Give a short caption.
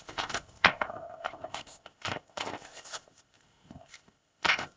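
Sheets of paper being handled on a craft desk: irregular rustling and crinkling in short bursts, with a few sharp taps.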